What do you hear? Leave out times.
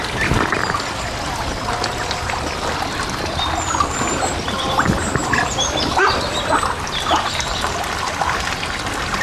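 A flock of ducks, mostly Muscovy, giving scattered short calls on the water as they crowd in to be fed, with one louder call late on.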